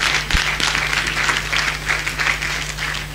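A congregation clapping hands, faint and uneven, thinning out toward the end.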